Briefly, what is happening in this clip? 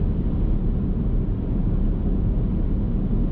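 Steady low rumble of a car driving at highway speed: tyre and engine noise.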